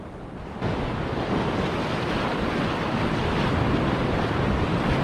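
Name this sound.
ocean surf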